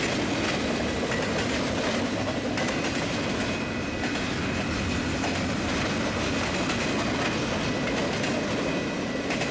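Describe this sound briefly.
Union Pacific double-stack intermodal freight train rolling past: a steady rumble of the well cars' steel wheels on the rails, with faint clicks and a faint high steady tone over it.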